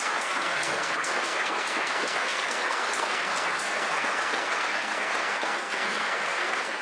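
Audience applauding steadily: dense, even clapping from a full hall, fading out and cutting off near the end.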